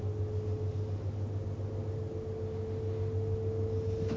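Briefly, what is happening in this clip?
Schindler hydraulic elevator travelling upward, its hydraulic pump unit running.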